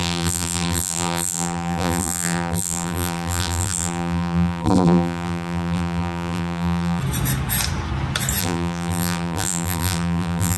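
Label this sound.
vegetable peeler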